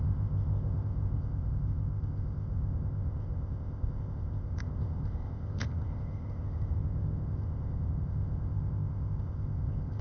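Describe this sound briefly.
Steady low drone of the fishing boat's engine.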